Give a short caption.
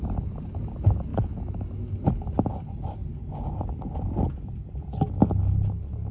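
Road noise heard from inside a moving car: a steady low rumble of engine and tyres, with a few short knocks and bumps in the later part.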